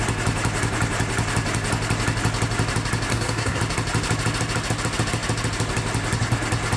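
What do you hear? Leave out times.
A few short clatters as the kickstarter of a cold 2001 Royal Enfield Bullet 500 is kicked over.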